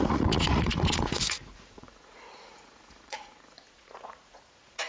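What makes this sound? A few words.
handling noise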